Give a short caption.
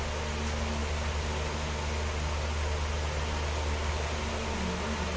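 A steady fan-like whir with a strong low hum.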